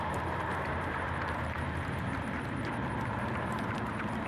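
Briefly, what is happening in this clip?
Piglets chewing and rooting through grass close by, with many small smacking clicks and snuffling, over a steady low hum.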